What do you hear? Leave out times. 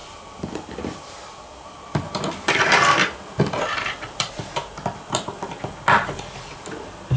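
K'nex plastic pieces being handled and pressed together on a wooden tabletop.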